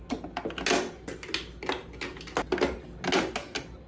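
Plastic makeup bottles and tubes being set down into a clear acrylic organizer, clicking and tapping against it in an uneven string of sharp taps, the loudest about a second in and again past three seconds.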